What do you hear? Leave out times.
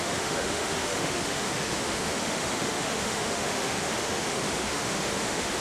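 Large waterfall in full monsoon flow, the falling water making a loud, steady rushing noise.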